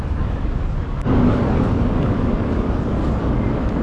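City street ambience: a steady low rumble of traffic. The sound changes abruptly and gets a little louder about a second in.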